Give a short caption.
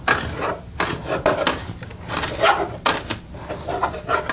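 Plastic slotted spatula scraping across a nonstick frying pan, breaking up and turning ground beef as it browns, in irregular strokes with an occasional sharp click.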